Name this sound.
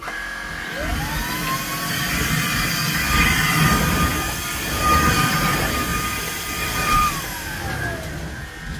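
vacuum cleaner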